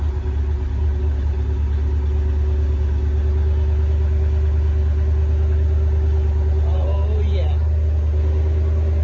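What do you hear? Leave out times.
Porsche 928's V8 idling steadily through its dual exhaust just after startup.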